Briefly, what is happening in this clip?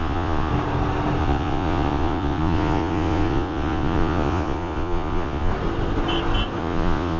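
Single-cylinder Royal Enfield Himalayan engine running at road speed under wind rush.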